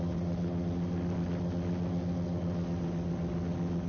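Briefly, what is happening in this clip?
Airboat's engine and large air propeller running loudly at a steady, unchanging pitch while the boat cruises.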